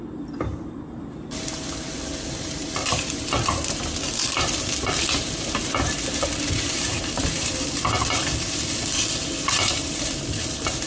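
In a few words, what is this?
frying meat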